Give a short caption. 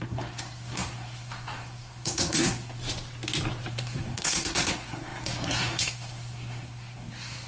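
Gloved hands fitting brass closet bolts and their plastic washers into the slots of a toilet flange: scattered clicks and rattles.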